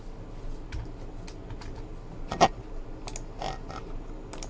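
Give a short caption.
Computer keyboard being typed on: short runs of key clicks.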